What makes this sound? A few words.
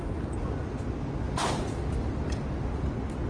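street traffic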